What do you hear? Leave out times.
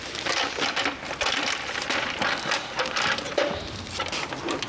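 Timing belt cover being positioned over the engine front and its bolts started by hand: irregular clicks, taps and scrapes of the cover and bolts against the engine.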